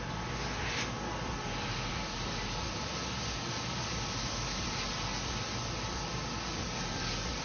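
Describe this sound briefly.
Steady airy hiss with a low rumble beneath, unchanging throughout.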